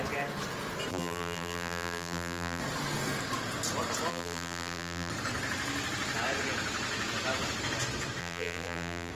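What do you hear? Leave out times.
Outdoor street noise: road vehicles running and people talking in the background, with occasional sharp knocks.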